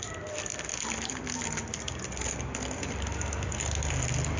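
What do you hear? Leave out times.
Plastic packaging and bubble wrap crinkling in irregular crackles as packets of jewellery are handled.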